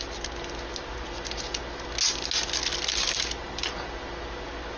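Plastic and cardboard coin packaging crinkling and rustling in the hands as a graded coin slab is unwrapped, in short clusters about two seconds in and again around three seconds, over a steady low hum.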